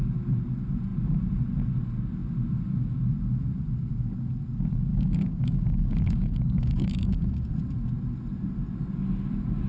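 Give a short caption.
Steady low engine and road rumble heard from inside a BMW E46 driving at town speed.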